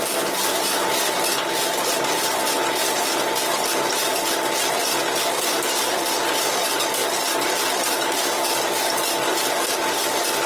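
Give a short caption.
Homemade sawdust pellet mill running steadily under load, with a steady hum and whine from the machine and dense, rapid ticking as pressed pellets drop from the chute into a wheelbarrow.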